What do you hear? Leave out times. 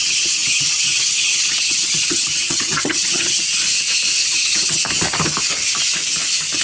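Clockwork wind-up toy stag beetle running, its spring motor giving a loud, steady high whirr as the legs, horns and wings work.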